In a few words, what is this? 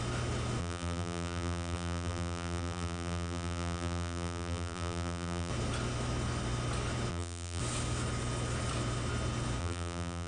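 hum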